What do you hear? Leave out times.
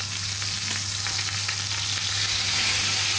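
A rolled, string-tied rabbit saddle searing in hot oil in a frying pan.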